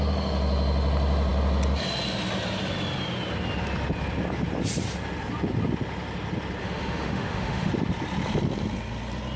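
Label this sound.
diesel truck engine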